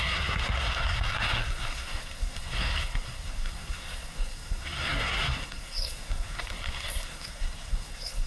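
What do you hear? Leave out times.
Abu Garcia spinning reel being cranked in several short spells, squeaking as it turns, with a low rumble of rod handling under each spell.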